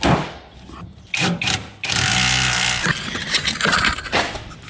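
Spanner and loosened bolts clinking and knocking against a truck's rusty steel chassis as the last bolts come out, a series of sharp irregular knocks. About two seconds in, a steady rushing noise lasts for about a second.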